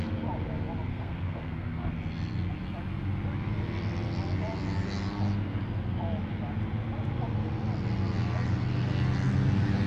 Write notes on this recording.
moto one ... free practice one ... open lavalier mics on T bar and mini tripod ...